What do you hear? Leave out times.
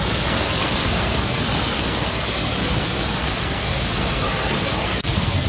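Steady, even rushing hiss of outdoor background noise, with no distinct animal calls.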